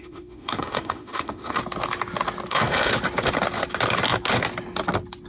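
A plastic retail bag of soft-plastic swimbaits crinkling and rustling as it is handled: a quick run of crackles and small clicks, with one sharper crackle about three seconds in.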